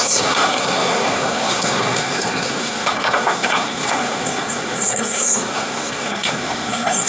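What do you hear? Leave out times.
Sharp clicks and knocks of a plastic pocket-hole jig and a metal C-clamp being handled and tightened onto a wooden board. High twittering chirps of small birds come in short bursts several times.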